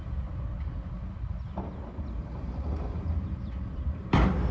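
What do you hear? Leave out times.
Heavy dump truck diesel engines running with a steady low rumble.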